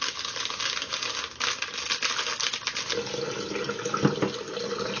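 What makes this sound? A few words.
kitchen knife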